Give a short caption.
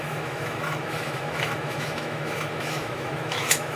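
Scissors snipping through printed cardstock in separate, unhurried cuts.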